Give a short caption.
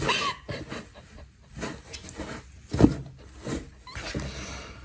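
Irregular knocks and thumps on a cardboard box as a cat scrambles inside it and pops up through the round holes, with a few short animal cries.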